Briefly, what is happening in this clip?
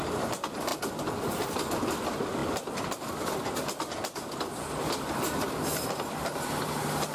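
Passenger train coaches rolling past close by, wheels clattering over rail joints and points under a steady rumble, with a few brief wheel squeals.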